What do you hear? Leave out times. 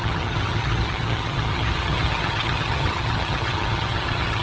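Engine of a vintage grey Ferguson tractor running steadily as it pulls a mounted plough through stubble, working under ploughing load.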